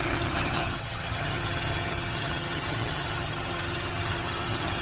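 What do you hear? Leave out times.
Engine idling steadily with a low, even note.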